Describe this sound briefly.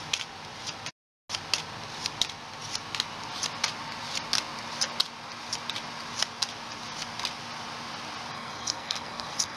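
Tarot cards being shuffled by hand: an irregular run of sharp card clicks and snaps over the steady hum of a room air conditioner.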